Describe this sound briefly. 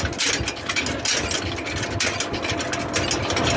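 Camel cart rolling on a paved road, its shafts and hanging chain rattling and clicking irregularly.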